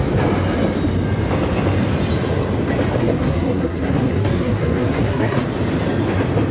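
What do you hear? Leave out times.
Double-stack container well cars of a freight train rolling past at speed: a steady heavy rumble and clatter of steel wheels on the rails, with short high-pitched wheel squeals now and then.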